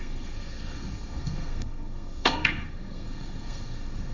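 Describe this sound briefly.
Snooker balls clicking as shots are played: cue tip on cue ball and ball striking ball, about six sharp clicks.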